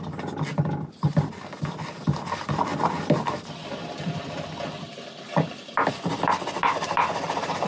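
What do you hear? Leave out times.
Kitchen food-preparation sounds.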